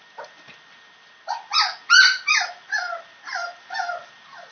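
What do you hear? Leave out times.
Four-week-old Entlebucher Mountain Dog puppies whimpering and yipping: three flurries of short, high-pitched calls with gaps of quiet between them.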